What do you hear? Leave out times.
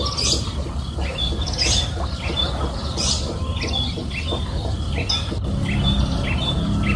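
Birds calling outdoors.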